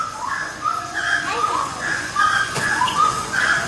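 Monkeys calling: a steady run of short calls, each rising and falling in pitch, several overlapping.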